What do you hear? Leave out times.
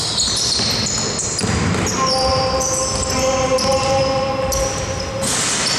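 Basketball game on an indoor court: sneakers squeak over and over on the hall floor while the ball bounces and players' feet thud.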